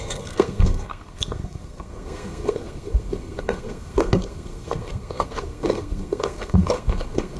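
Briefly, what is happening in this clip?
Close-miked chewing and biting of crispy fried chicken with rice, eaten by hand: irregular crunches and clicks with short pauses.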